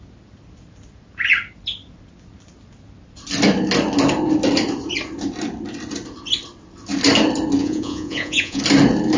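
Budgerigar gives a brief chirp, then from about three and a half seconds in comes wing flapping and scuffling against the cage wires, a dense run of rustles and clicks, with a short break around seven seconds before a second spell of it.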